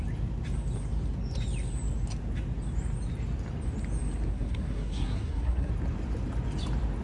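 A cat chewing wet food, with faint, irregular wet mouth clicks, over a steady low rumble.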